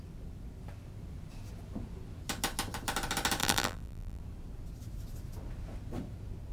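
A quick run of rapid clattering clicks, about a dozen a second for a second and a half, as a paintbrush is rattled against a jar; a few faint taps and brush sounds before and after.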